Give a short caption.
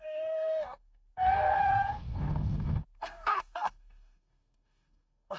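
SUV tyres squealing under full emergency braking from 70 mph.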